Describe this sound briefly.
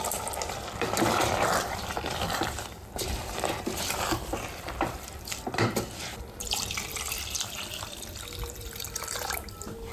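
Wooden spatula stirring and scraping through frying mutton and onions in an aluminium pressure cooker, with irregular knocks against the pot over a sizzle that comes and goes.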